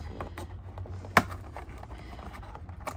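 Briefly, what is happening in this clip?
Cardboard advent calendar being handled as a perforated door is pushed open.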